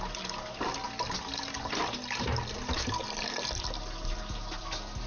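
Chicken stock pouring into a pot, a steady splashing of liquid, with a sharp knock about two and a half seconds in.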